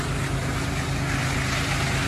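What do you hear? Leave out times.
Diesel-electric freight locomotive engine working hard under load on an upgrade, a steady low drone.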